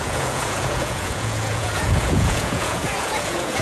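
Outdoor pool ambience: a steady rush of wind on the microphone and running water, with indistinct voices of people around. A few louder low bumps come about two seconds in.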